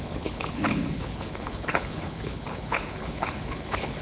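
Close-miked chewing of soft chocolate-coated munchkins (doughnut holes): faint wet mouth clicks and smacks, a few a second and unevenly spaced, with a brief low hum about a second in.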